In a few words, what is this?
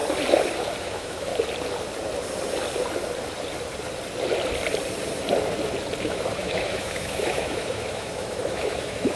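sea waves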